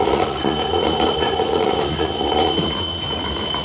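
The bare 18 V DC motor and all-metal gearbox of a Xenon CDRS1845 cordless reciprocating saw, out of its housing, running at low speed off the trigger switch: a steady whirr with a high whine held on one note.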